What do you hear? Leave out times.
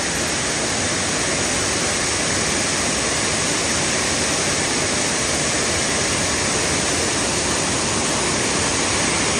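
Water rushing steadily from a dam, an even roar with no breaks.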